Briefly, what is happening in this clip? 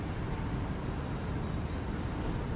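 Steady city street noise: a constant rumble of road traffic with no single event standing out.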